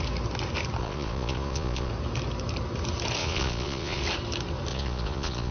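Plastic grocery packets crinkling and crackling as they are handled, with a sharper crackle about four seconds in.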